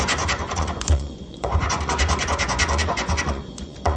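A coin scraping the latex coating off a scratch-off lottery ticket in quick back-and-forth strokes, with two short pauses.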